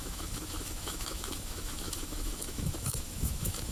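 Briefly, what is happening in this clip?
Guinea pigs gnawing a raw carrot: a run of faint, quick crunching bites, with a few louder crunches.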